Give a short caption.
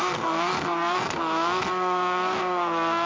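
BMW E30's engine driven hard, heard from inside the cabin.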